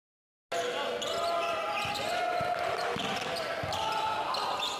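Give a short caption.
Basketball game on an indoor hardwood court: the ball dribbling and bouncing amid players' and crowd voices in a large hall.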